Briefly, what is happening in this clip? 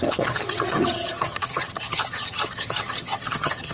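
Scratchy rubbing and scraping with many small clicks as a homemade slime mixture is worked and mixed, the mix still grainy rather than stretchy.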